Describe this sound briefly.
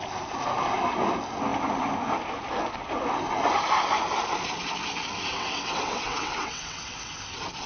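Garden hose nozzle spraying water onto a muddy ATV, rinsing caked clay mud off its plastics and wheel area.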